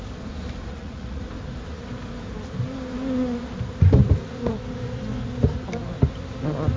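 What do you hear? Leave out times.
African honey bees buzzing steadily around exposed comb, the hum wavering in pitch.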